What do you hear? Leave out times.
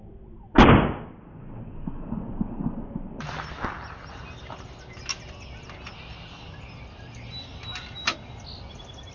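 A PCP air rifle firing two single shots.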